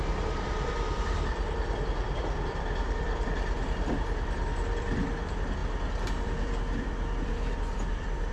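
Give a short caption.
EMD SD70ACe-T4 diesel-electric locomotive rolling slowly with a train of gondola cars: a steady low engine rumble under scattered wheel clicks and knocks over the rail joints.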